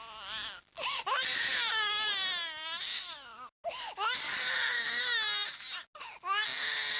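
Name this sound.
baby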